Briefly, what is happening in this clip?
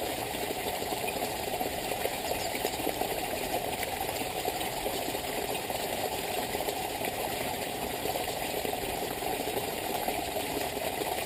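Small waterfall spilling steadily into a garden pond, the water splashing and churning the surface.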